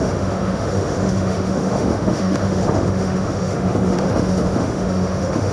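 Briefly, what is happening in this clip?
Fat-tire bike rolling on wet pavement: steady tyre noise with a constant low hum.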